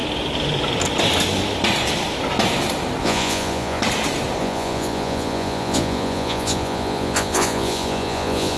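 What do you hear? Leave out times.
Steady mechanical hum and hiss.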